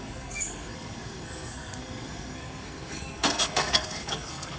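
Railroad crossing gate arms rising after a train, with a short burst of clattering clanks about two-thirds of the way in as the arms reach the upright stop, over a steady low rumble.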